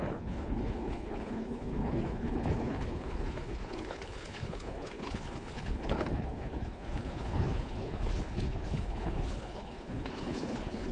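Riding noise from a Cube Stereo e-mountain bike: knobby tyres rolling over gravel and rough, cracked tarmac while the bike rattles and clatters over bumps, with wind rumbling on the microphone.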